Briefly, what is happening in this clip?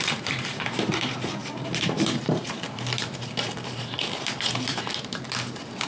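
A sheet of chart paper being folded and creased by hand.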